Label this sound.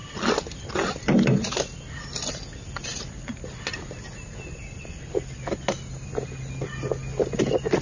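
knocks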